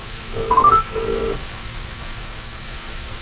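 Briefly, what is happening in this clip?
British-style double-ring ringback tone heard through the Orbyx Visor Bluetooth speakerphone as an outgoing call rings at the other end.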